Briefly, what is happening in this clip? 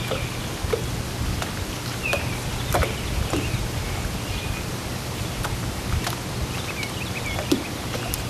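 Lake water lapping against a small aluminum boat hull and the shoreline.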